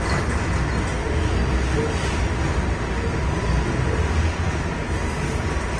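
R188 subway car in motion, heard from inside the car: a steady low rumble of the train running, with a faint steady high tone above it.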